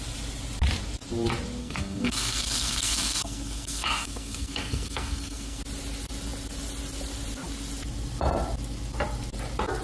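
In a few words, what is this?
frying, chopping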